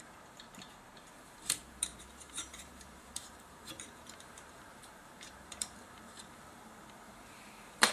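Scattered light clicks and taps from hands and a small tool handling a TV switch-mode power supply circuit board, with one sharper click near the end.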